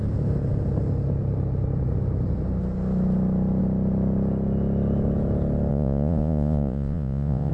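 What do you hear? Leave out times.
Motorcycle engine heard from the rider's seat while riding along a winding road.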